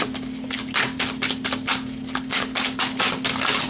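A tarot deck shuffled by hand, the cards clacking together in a quick, irregular run of clicks, about five a second.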